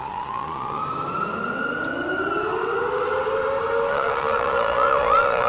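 Several sirens sounding together, starting abruptly and growing louder. One winds slowly up in pitch over about three seconds and then holds, while others sweep quickly up and down in the last couple of seconds.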